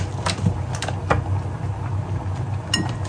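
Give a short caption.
A steady low kitchen hum with a few sharp clinks and knocks of glassware and dishes being handled.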